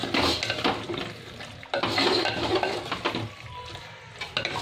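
A wooden spatula stirs pasta and vegetables in an earthenware pot, scraping and knocking against the clay in a few bursts of strokes, with the food sizzling lightly underneath.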